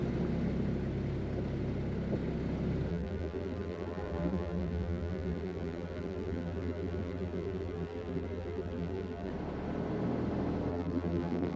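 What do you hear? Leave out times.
Engine of a river passenger boat running steadily under way, with water and wind noise.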